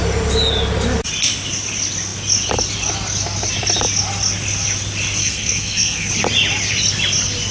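Small birds chirping over a low hum. About a second in, the sound changes abruptly to a steady, high insect drone with birds twittering beneath it, broken by three sharp clicks.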